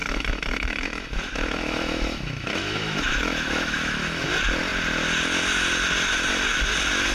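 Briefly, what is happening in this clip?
Motocross dirt bike engine revving up and down, rising and falling in pitch again and again as it is ridden over a dirt track, heard from a helmet-mounted camera with wind rumbling on the microphone.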